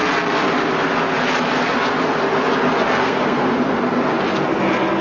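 A pack of NASCAR Winston Cup stock cars' V8 engines running hard together as the field pulls away on a green-flag restart: a steady, dense engine drone with several pitches layered over one another.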